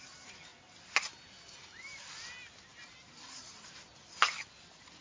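Two sharp clicks about three seconds apart, from a steel plate as a mixture is worked in it by a hand wearing bangles.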